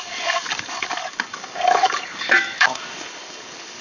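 A metal spatula stirring chicken curry in a metal pot over a wood fire, with a few sharp clicks of metal against the pot about a second and a half apart.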